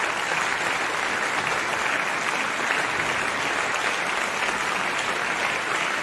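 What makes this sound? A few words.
applause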